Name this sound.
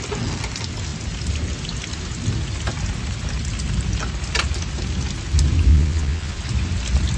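thunder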